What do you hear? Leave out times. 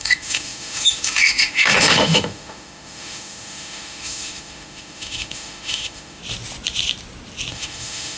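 Small metal parts of an oil lamp clinking and tapping against each other and a hard surface.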